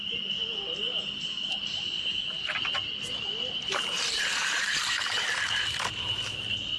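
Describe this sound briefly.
A steady, high-pitched trilling chorus of calling animals.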